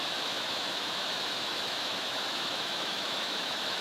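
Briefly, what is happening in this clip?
River water cascading over a series of rock ledges and boulders in a waterfall, a steady, unbroken rushing and splashing.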